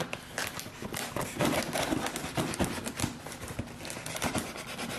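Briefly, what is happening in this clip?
Scissors cutting through packing tape on a cardboard shipping box.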